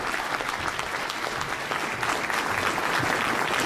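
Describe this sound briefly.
An audience applauding, many hands clapping; the applause swells.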